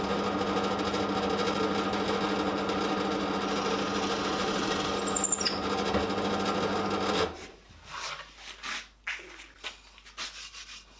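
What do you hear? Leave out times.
Bench drill press motor running steadily while the bit bores into a wooden board.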